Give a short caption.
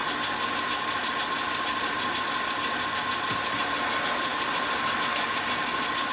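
Model diesel locomotive's onboard sound running a steady diesel engine idle, with a fast, even throb.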